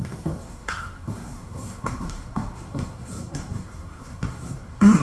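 Dry-erase marker writing on a whiteboard: a run of short, uneven strokes. About five seconds in there is a brief vocal sound.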